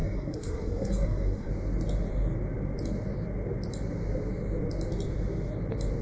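Computer mouse clicking, short faint clicks about once a second, some in quick pairs, over a steady low hum of microphone and room noise.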